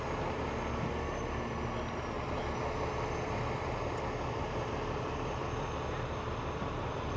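Steady engine hum of a heavy wrecker tow truck running while its winch holds tension on the cables to the sunken truck.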